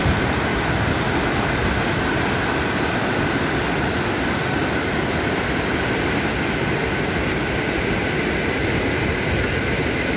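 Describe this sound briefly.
Mountain river rushing in white water over rocks below: a steady, even rush of water.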